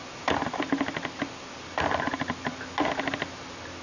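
A small plastic dropper bottle of liquid glycerin handled and squeezed over the open mouths of sensory bottles: three short bursts of rapid clicking, the first about half a second in and the others about a second apart.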